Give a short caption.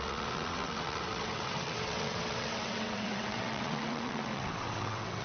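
Fire engines and other emergency vehicles passing slowly one after another, their engines running steadily.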